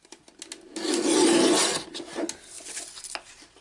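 Paper trimmer cutting through cardstock. A few light clicks come first, then a rasping slide of about a second as the blade runs down the rail. Paper rustling and small knocks follow as the cut piece is shifted.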